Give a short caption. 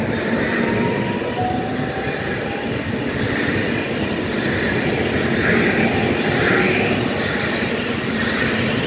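Electric multiple unit approaching and running past close by.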